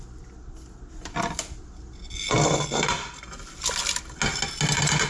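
Knocks and clatter of a plate against a stainless steel stockpot as chopped onion, sliced mushrooms and bouillon cubes are tipped off it into the water: a few light knocks, then louder clatter from about halfway, and a run of quick clicks near the end.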